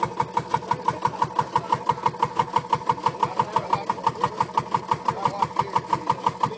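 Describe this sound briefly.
Kerosene-burning tractor engine idling with an even, regular beat.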